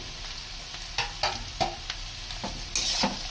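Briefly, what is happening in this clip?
Chopped vegetables and mushrooms sizzling in oil in a steel kadhai on high flame.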